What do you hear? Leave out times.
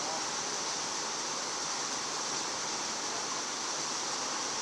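Steady hiss of water flowing in a concrete irrigation channel, with a constant high-pitched band over it and no change throughout.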